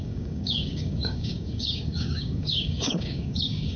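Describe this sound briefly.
Small birds chirping over and over in short, high calls.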